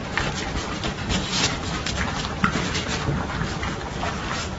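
Litter of cocker spaniel puppies eating together from a shared feeding dish: a faint, irregular patter of small lapping smacks and clicks.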